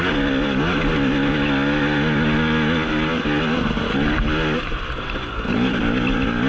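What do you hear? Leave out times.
2016 Husqvarna TE250 two-stroke single-cylinder enduro engine being ridden. Its pitch climbs and drops again and again as the throttle opens and closes, with brief lulls between pulls.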